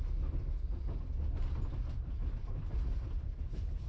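Steady low rumble and rattle inside a moving passenger train carriage.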